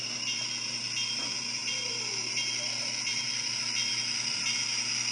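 HO-scale model diesel locomotive with onboard engine sound running along the track, a steady diesel hum with a light ticking roughly twice a second, growing slightly louder as it approaches.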